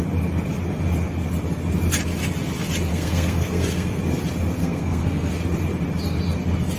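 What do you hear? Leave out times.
Hands scraping and crumbling damp, gritty sand-cement, grains crunching and trickling.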